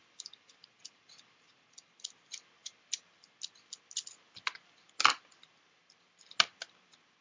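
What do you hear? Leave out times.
Small screwdriver working the screw out of a Master Lock padlock to take it apart: a run of light metal clicks and scrapes.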